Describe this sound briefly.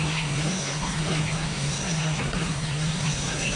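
Bush ambience.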